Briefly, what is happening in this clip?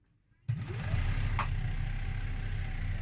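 Domestic sewing machine stitching a hem along the edge of cotton fabric.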